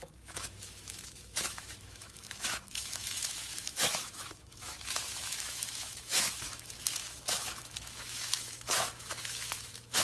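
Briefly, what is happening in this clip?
Foam-bead slime (floam) being squeezed, kneaded and pulled apart by hand, crackling with many small pops and tearing sounds.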